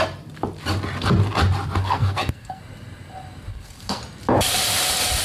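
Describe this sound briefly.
Scattered clicks and knocks of kitchenware being handled.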